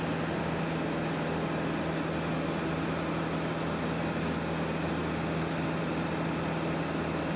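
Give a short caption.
Cessna 150's four-cylinder Continental O-200 engine and propeller droning steadily in flight, heard inside the cabin as a constant low hum over a steady rushing hiss.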